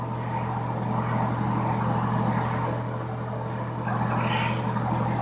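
Steady low hum of a ventilation fan, with an even faint hiss over it.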